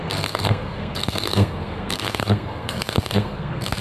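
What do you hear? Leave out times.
Stick (shielded metal arc) welding on square iron pipe.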